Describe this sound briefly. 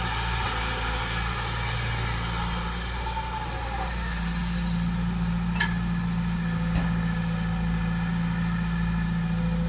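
Caterpillar hydraulic excavator's diesel engine running steadily under digging and loading work.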